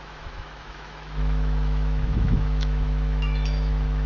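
A steady low electrical-sounding hum with several overtones comes on abruptly about one and a half seconds in, over faint hiss, with a few faint clicks and brief high tones near the end.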